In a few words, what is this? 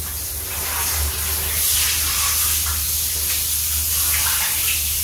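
shower spray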